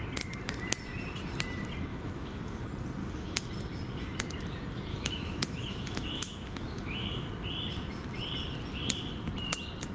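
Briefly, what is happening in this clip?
Wood fire crackling in a small twig stove.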